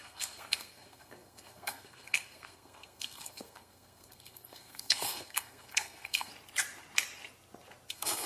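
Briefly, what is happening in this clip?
Chopsticks clicking and scraping against a metal bowl as rice and toppings are mixed and eaten, with chewing and slurping mouth sounds.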